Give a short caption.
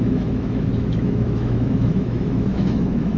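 Amtrak Cascades passenger train running at speed, heard from on board: a steady low rumble of wheels on the rails.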